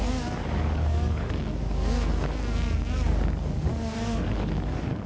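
Quadcopter drone's propellers buzzing like a bunch of bees, the pitch wavering up and down in quick sweeps as the motors change speed, over a steady low wind rumble on the microphone.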